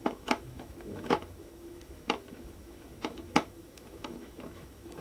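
Irregular light clicks and taps of a small screwdriver working at a screw in a hard plastic display base, with the plastic box being handled, over a faint steady hum.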